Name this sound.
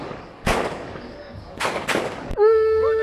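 firecrackers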